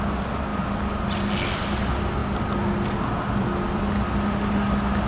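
Steady mechanical hum and rushing air of a large terminal hall's ventilation, with a low drone that fades in and out every second or so.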